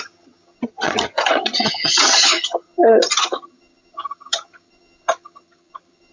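Folding makeup case being handled and opened out: its hinged trays and lids click and clatter, with a rustle about one and a half seconds in, then a few scattered light clicks.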